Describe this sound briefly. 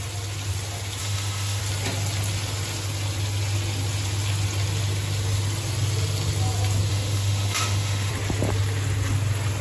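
Chicken curry sizzling in a steel kadai as its gravy is cooked down, over a steady low hum.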